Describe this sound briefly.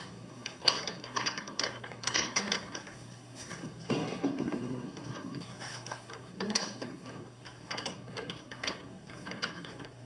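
Irregular metal clinks, clicks and knocks from handling a wood lathe's fittings: the drive centre taken out of the headstock and the workpiece's tenon clamped in the chuck, its jaws tightened with a chuck key. A steady low hum runs underneath.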